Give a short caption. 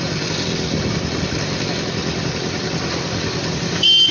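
Steady rumble of motorcycle and scooter traffic on a road bridge, engines and tyres running together.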